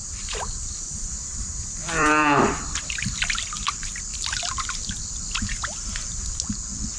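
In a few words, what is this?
cow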